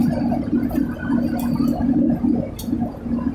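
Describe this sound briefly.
Truck engine and tyre noise heard inside the cab while cruising at highway speed: a steady low drone with a constant hum, and a few faint ticks.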